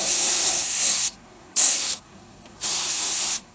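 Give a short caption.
Cheap Central Pneumatic (Harbor Freight) airbrush spraying thinned acrylic weathering paint, its air hissing in on-off bursts.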